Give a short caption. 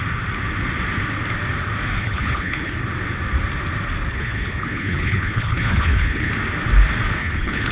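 Wind rushing over an action camera's microphone during a fast ski descent.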